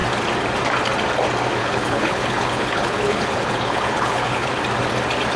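Steady hiss with a constant low hum, typical of an electric desk fan running. A couple of faint clicks about half a second in come from fingers picking apart a cooked crab.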